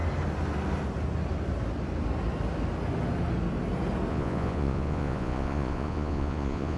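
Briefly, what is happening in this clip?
Tractors driving past one after another, their engines running with a steady low drone that swells as each passes.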